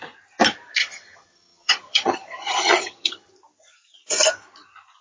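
Spoons and chopsticks clicking against ceramic bowls, about eight separate sharp taps. A short stretch of noisy eating sounds comes about halfway through.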